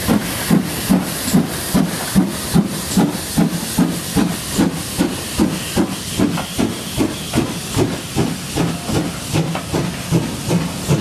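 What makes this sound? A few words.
steam locomotive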